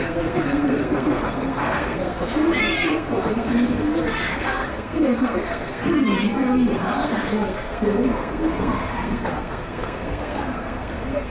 walking around the Yuyuan Garden, The famous tourist attractions, Very large number of tourists, Binaural recording, Zoom H6+ Soundman OKM II